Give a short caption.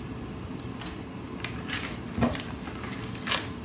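Small metal screws clinking in a small plastic bag as it is handled and opened, with light crinkles of the plastic. Faint, irregular sharp clicks.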